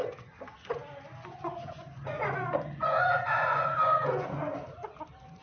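Aseel roosters clucking and calling, with one long crow in the middle.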